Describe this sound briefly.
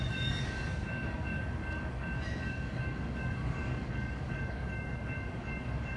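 BNSF intermodal freight train rolling past, a steady low rumble of wheels on rail, broken by a few sharp clanks.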